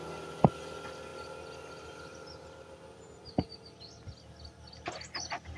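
The sound of a passing vehicle dies away, leaving a low steady hum. Two sharp knocks come, one about half a second in and one near the middle. Small birds chirp in the second half.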